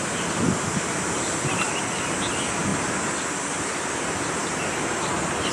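Steady outdoor background noise at a football pitch, with a few faint, short distant calls and a soft knock just under half a second in.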